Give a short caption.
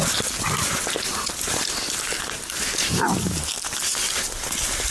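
Footsteps crunching through thin snow, a steady patter of short clicks, with three brief dog vocalizations that fall in pitch.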